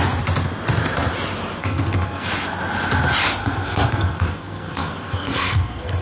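Typing on a computer keyboard: irregular keystroke clicks in small runs with short pauses between them.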